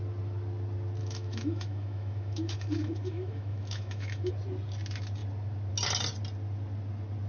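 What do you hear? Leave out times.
A knife cutting a mango into small cubes: scattered light clicks and taps of the blade.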